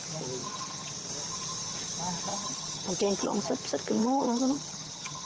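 A steady, high-pitched insect chorus throughout. Midway, a voice sounds for a couple of seconds, with a few sharp clicks.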